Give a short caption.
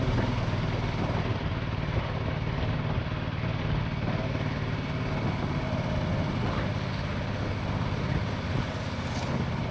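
212cc Predator single-cylinder engine on a Mudskipper longtail mud motor, running steadily at one pitch as it drives the canoe.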